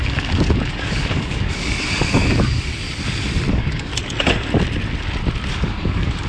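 Mountain bike rolling over a dirt forest singletrack: wind buffeting the microphone over steady tyre rumble, with frequent small knocks and rattles from bumps in the trail. There is a brighter hiss for a couple of seconds near the middle.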